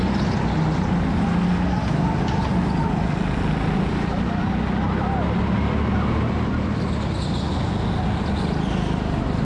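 Go-kart engine running loud and steady at speed, heard from on board the kart.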